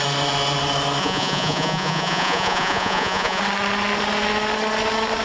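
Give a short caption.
Yamaha KT100 single-cylinder two-stroke kart engine with a Y-pipe exhaust at race speed.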